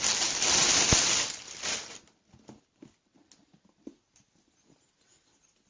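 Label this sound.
plastic bag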